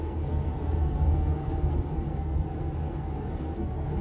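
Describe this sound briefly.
Inside a Mercedes-Benz Citaro C2 LE city bus under way: the engine and drivetrain run steadily under heavy road rumble, with a steady high whine over them.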